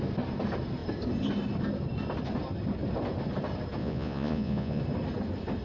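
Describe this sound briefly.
Passenger train running over jointed track and points: a steady rumble of coach wheels with frequent clicks from rail joints.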